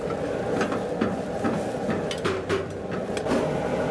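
Minced meat (keema) sizzling and frying in oil in a steel frying pan, with a metal spoon scraping and clinking against the pan as it is stirred. Near the end the sizzle grows as chicken pieces go into the pan.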